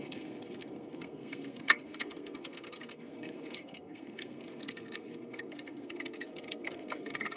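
Rapid, irregular metallic clicking and clinking of an 8 mm wrench working the small nuts that clamp the blade in a Delta Shopmaster TP300 planer's cutterhead, loosening them. The clicks come in quick runs, densest near the end.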